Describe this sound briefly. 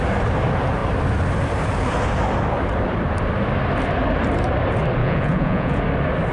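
Single-engine F-16 fighter taking off in afterburner: loud, continuous jet noise through the takeoff roll and climb-out.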